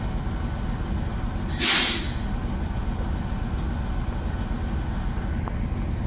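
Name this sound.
train air brake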